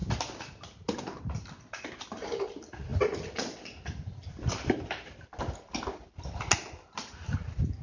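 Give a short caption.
Irregular knocks, taps and rustling of a small caught fish and fishing line being handled in a gloved hand close to the microphone.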